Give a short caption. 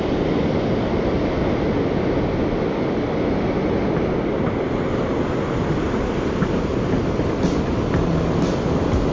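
Steady rumbling noise of wind on the microphone and ocean surf.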